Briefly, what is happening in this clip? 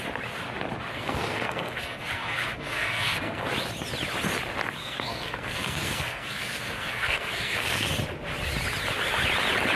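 Hands and knees rubbing and shifting on an inflated TPU-coated ripstop-nylon air mat.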